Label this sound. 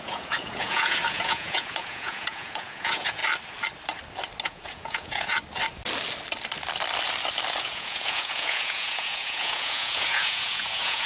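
frying food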